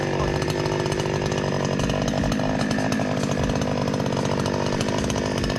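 Chainsaw engine running steadily at a constant pitch and level.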